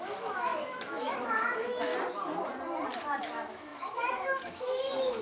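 Several people talking and exclaiming at once, their voices overlapping, some of them high-pitched.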